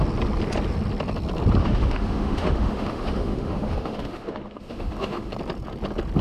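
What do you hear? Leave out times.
Mountain bike ridden over a rough, wet trail: continuous tyre rumble with frequent rattles and knocks from the bike.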